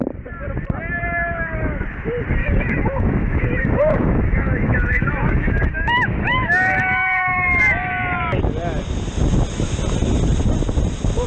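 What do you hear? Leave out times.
A waterfall pouring down close to the microphone, a heavy steady rush of water with spray hitting the camera. Over it, several people whoop and shout without words under the falls.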